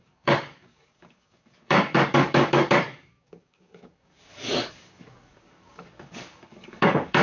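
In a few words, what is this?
knocking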